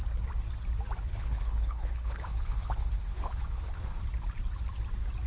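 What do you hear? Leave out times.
Small river trickling and babbling, with many small plinks of water throughout, over a steady low rumble.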